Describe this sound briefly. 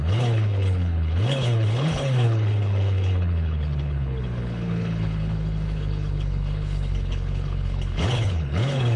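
2007 Kawasaki Ultra 250X jet ski's supercharged four-stroke engine running out of the water, revved in short blips.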